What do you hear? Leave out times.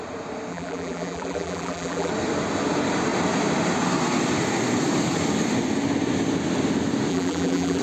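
An EP07 electric locomotive and its passenger coaches rolling into the station, wheels rumbling on the rails, swelling as the train passes and fading as it slows.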